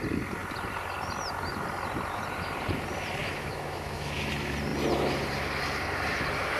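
Distant UTB U650 tractor's four-cylinder diesel engine running steadily as it pulls a disc harrow across a field, growing clearer about halfway through. Small birds chirp repeatedly over it.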